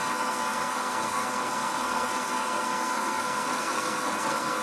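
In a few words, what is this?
milling machine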